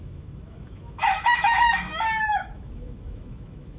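A rooster crows once, about a second in, a call of several notes ending in a drawn-out note that falls away.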